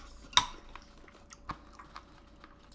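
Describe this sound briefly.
Metal chopsticks and spoon clicking and clinking against bowls and a pot during a meal: scattered light clicks.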